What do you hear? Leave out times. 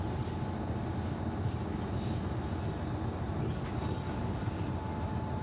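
Diesel locomotive 401Da-131 running steadily under way, heard from inside its cab.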